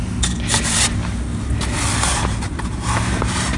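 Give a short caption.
Metal shovel blade scraping and pushing loose dry dirt, in several short strokes, with shoes scuffing over the soil.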